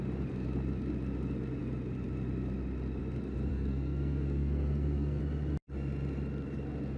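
BMW K1600 GT's inline six-cylinder engine running steadily at low town speed. The sound cuts out completely for an instant about five and a half seconds in.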